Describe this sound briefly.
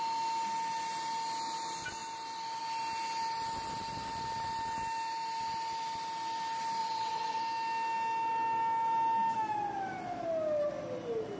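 CNC router spindle whining at a steady pitch as it cuts.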